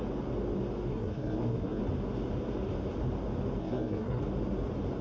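St. Louis Gateway Arch tram capsule riding up its track inside the arch leg: a steady, even mechanical rumble, with a single knock about four seconds in.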